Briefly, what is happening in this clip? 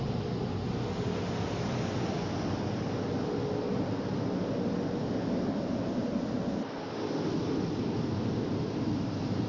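Harvested field beans pouring from a tipped trailer into a grain elevator's intake hopper: a steady, loud rushing hiss over the hum of the running machinery.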